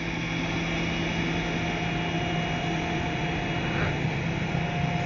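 RQ-4B Global Hawk taxiing, its single Rolls-Royce F137 turbofan running at low power: a steady jet rush with a few held tones in it.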